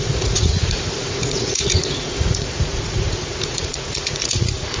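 9 mm blank cartridges being pressed into the magazine of a BBM Bruni GAP blank pistol: a few sharp metallic clicks, the loudest about two seconds in and a quick pair near the end.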